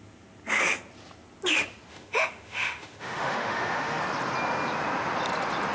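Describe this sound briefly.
Four short breathy huffs from a woman, like little scoffing laughs through the nose.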